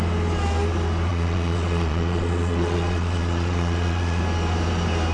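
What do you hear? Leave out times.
Engine of a sidewalk snow-plowing machine running steadily as it pushes snow, a low even drone heard from inside its cab.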